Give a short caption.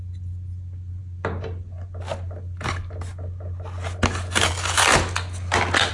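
Packaging being handled and opened by hand.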